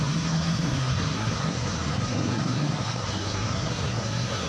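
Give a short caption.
Steady rushing noise of riding a bicycle along a city street: wind across the phone's microphone mixed with motor traffic.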